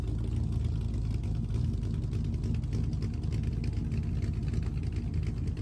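Chevrolet LS3 V8 in a 1972 Impala idling through its exhaust, a steady low rumble.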